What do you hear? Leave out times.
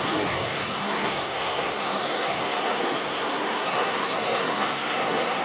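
High-wing twin-engine turboprop plane on its takeoff roll at full power: steady, loud engine and propeller noise.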